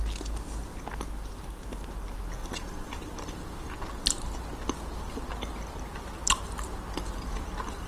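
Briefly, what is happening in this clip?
A man chewing a mouthful of caviar on toast, with small scattered clicks and crunches.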